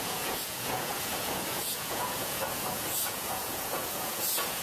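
LNER D49 class 4-4-0 steam locomotive Morayshire moving slowly past with a steady hiss of steam, and sharper hisses about once every second and a half.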